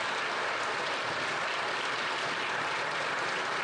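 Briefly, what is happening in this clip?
A chamber full of legislators applauding: dense, steady clapping that holds at one level throughout, with a few faint voices under it.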